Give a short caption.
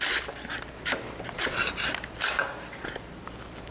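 Sweet potato being cut on a handheld mandoline slicer.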